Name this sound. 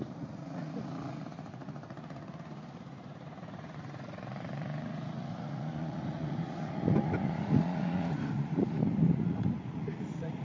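go-kart engine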